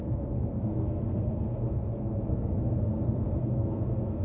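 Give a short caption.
Steady drone of a car cruising at highway speed, tyre and road noise over the engine, with no change in speed.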